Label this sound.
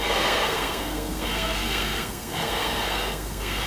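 breathing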